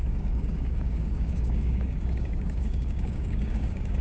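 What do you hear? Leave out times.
Vehicle and truck engines running inside a ferry's enclosed vehicle deck as vehicles drive down the ramp and onto the deck.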